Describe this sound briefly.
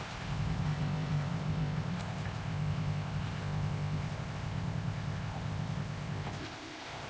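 Jeep Cherokee XJ engine running and revving in swells as the Jeep reverses through a fast river, over the steady rush of the water.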